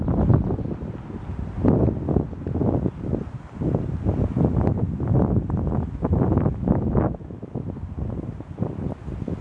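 Wind buffeting the microphone in uneven gusts, a loud low rumble that swells and drops.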